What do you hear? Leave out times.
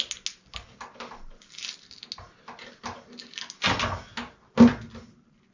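A hand screwdriver working at the sheet-metal collector box of a furnace heat exchanger: irregular scraping and clicking of metal on metal, broken by a few sharper knocks.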